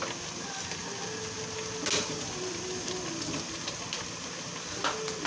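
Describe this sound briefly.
Jackfruit strips in sugar syrup boiling in a steel pan: a low steady bubbling hiss with a few sharp pops or clicks.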